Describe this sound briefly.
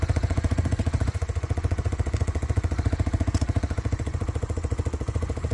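Motorcycle engine being jump-started after sitting for weeks.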